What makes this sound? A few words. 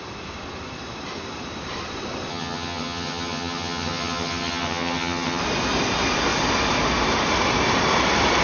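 train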